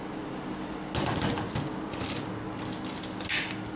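A lens being fitted and twisted onto a Samsung GX-10's bayonet lens mount: a few small clicks and scrapes about a second in, then one sharp click near the end as the lens latch snaps into place.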